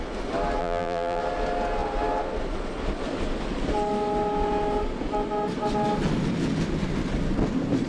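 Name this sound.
train whistle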